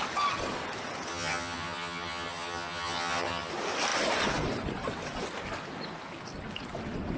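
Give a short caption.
Small waves washing against the rocks of a seawall.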